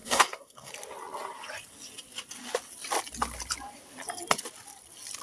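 A wet, gritty cement-and-sand lump squeezed and crumbled by hand in a tub of water: squelching and crackling of grit with a run of short wet crunches and small splashes, a few of them louder.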